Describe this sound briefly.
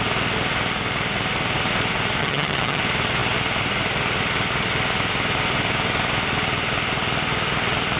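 Loud, steady cabin noise of a Helijet Sikorsky S-76 helicopter in flight: turbine and rotor drone under a steady high whine.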